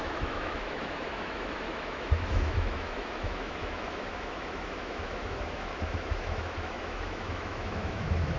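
Shallow river flowing over stones, a steady rush of water. A few low thumps come about two seconds in and again near the end.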